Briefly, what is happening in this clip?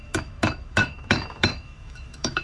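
Claw hammer tapping a cotter pin into the hole in a Suzuki 2.5 HP outboard's propeller shaft.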